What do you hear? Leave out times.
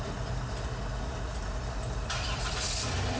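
Car engine idling, heard from inside the cabin as a steady low hum.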